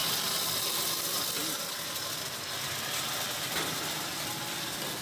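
Steady mechanical hum of a running motor, a little quieter from about two seconds in, with one short knock near four seconds.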